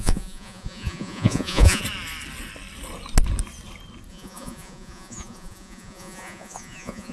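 Casting a baitcasting rod and reel: a sharp click just after the start, a short whir of line running off the spool about one and a half seconds in, and another sharp click about three seconds in.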